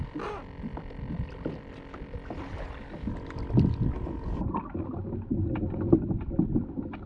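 Water splashing and lapping against a kayak hull as a redfish is lowered back into the water, with wind on the microphone and a few knocks. About two-thirds of the way through the sound turns muffled, as heard from a camera under the water.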